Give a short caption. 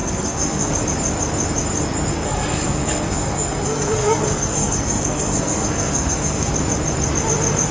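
Crickets trilling continuously in a steady, high-pitched pulsing ring, with a few faint ticks here and there.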